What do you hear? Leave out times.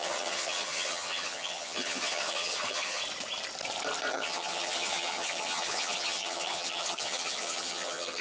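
Mutton curry bubbling in a pot covered with a clay lid, with scattered sharp clicks and knocks.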